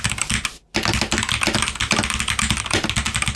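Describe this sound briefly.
Typing on mechanical keyboards in a sound test: dense key clacks first from a NuPhy Air75 low-profile keyboard.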